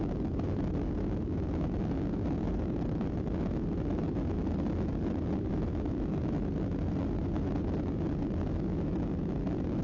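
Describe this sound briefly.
Boeing 737 airliner climbing after takeoff, heard inside the cabin: a loud, steady, low rumble of jet engines and rushing air.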